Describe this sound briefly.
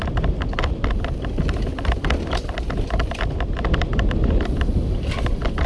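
Wind rushing over a head-mounted camera's microphone as a Specialized Enduro Expert mountain bike descends a dirt trail at speed, with tyre rumble and rapid rattles and knocks from the chain and frame over the bumps.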